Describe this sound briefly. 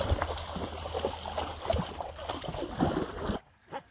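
Dogs splashing and wading through shallow water: a steady run of splashes and sloshes, with wind rumbling on the microphone.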